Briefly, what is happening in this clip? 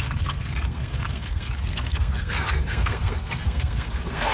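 Pressure washer running, its wand spraying water onto a lawn mower's deck and wheels.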